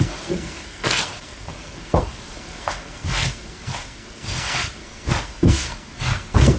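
Hands smoothing and straightening a knit hoodie flat on a tabletop: short rustling, brushing strokes of the fabric, with a few soft thumps of the hands on the table, the loudest near the end.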